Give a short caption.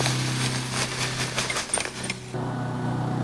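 Scotts DiseaseEx lawn fungicide granules poured from the bag into a bucket.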